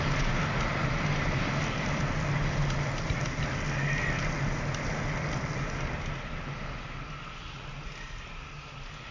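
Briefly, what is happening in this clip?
Recumbent bicycle riding along a wet paved path: tyre rolling noise and wind on the microphone, with a steady hum underneath.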